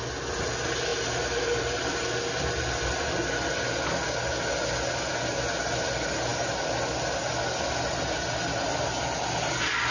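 Water running into a plastic pitcher at a kitchen sink while sugar syrup is being mixed. It is a steady rush that gets louder about nine and a half seconds in as the faucet stream fills the pitcher.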